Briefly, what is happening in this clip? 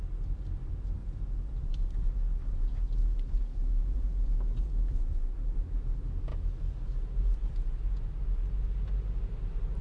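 Cabin noise inside a Kia Optima SW 1.7 CRDi, a turbodiesel four-cylinder estate, driving at town speed: a steady low rumble of engine and tyres.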